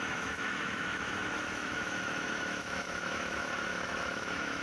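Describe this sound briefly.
Suzuki DR650's single-cylinder four-stroke engine running steadily while riding, heard over a constant rush of noise.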